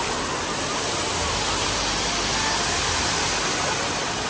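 Dancing-fountain water jets spraying and splashing down into the pool, a steady rush of water.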